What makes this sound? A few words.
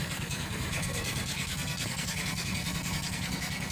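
winch engine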